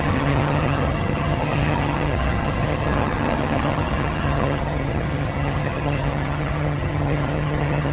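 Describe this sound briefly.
Semi truck's diesel engine running at low speed as the truck creeps forward, a steady low hum heard from inside the cab, with a few brief louder bumps along the way.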